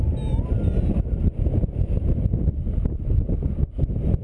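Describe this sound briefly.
Wind noise on the microphone of a paraglider pilot's camera in flight, steady and loud.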